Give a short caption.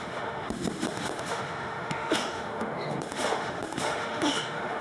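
Aerial fireworks going off.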